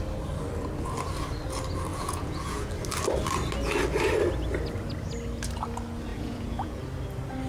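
A large curved cleaver cutting through a fish's neck on a wooden board, with a quick run of cutting strokes and knocks about two and a half to four seconds in as the head is severed.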